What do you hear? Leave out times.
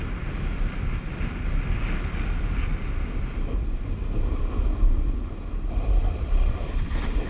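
Steady hiss of snow under a rider sliding down fresh powder, with wind rumbling on the camera microphone.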